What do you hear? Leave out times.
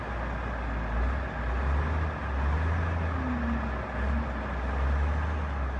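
Heavy diesel engines running with a deep rumble: a wheel loader working beside a dump truck.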